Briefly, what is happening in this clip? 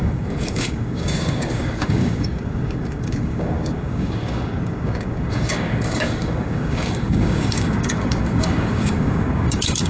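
Scattered light metallic clicks and clinks over a steady low rumble.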